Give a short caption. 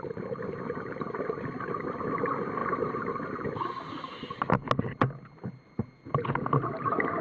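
Scuba diver breathing through a regulator underwater: three long gurgling rushes of exhaled bubbles, each ending with a short hiss from the regulator, with quiet pauses between.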